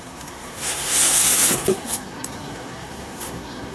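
Polystyrene foam packing tray and cardboard being lifted out of a box: a rubbing, rustling scrape about a second in that lasts a second or so, with a few sharp clicks, then fades.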